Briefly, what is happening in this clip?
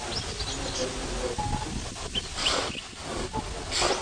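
Short animal calls.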